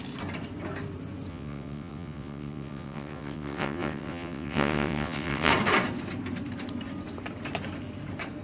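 A cardboard model tractor's small electric motor and gearing running with a steady hum. There are several short crackling, crunching sounds of cardboard, the loudest about five and a half seconds in.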